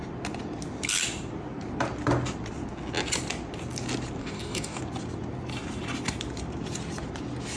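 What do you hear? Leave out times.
Packaging being handled and opened by hand: scattered small clicks and rustles.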